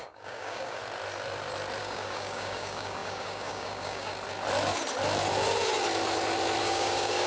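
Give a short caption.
Corded Black+Decker drill spinning the wind turbine generator's shaft: a few handling clicks.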